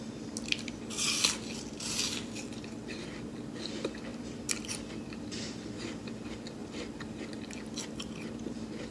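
Crisp raw apple being bitten and chewed, with two loud crunches about a second and a half and two seconds in, then softer, scattered chewing clicks.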